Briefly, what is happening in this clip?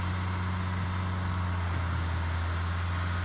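Engine of corn-harvest machinery running at a steady speed, a low drone.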